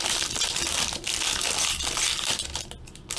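Foil trading-card pack wrapper crinkling and crackling as it is handled and opened, with a short pause about two and a half seconds in before the crinkling starts again.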